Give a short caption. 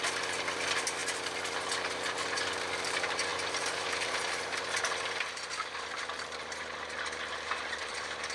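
Claas Xerion 3300 tractor's engine running steadily under load while pulling a Köckerling cultivator, with scattered clicks and clatter from the cultivator working the ground.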